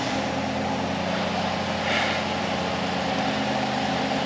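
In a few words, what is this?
engine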